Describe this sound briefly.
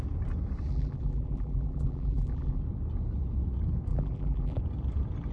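Steady low rumble of a vehicle driving along a paved road, engine and tyre noise heard from inside the cab.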